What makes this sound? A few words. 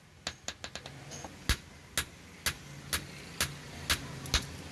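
hammer on anvil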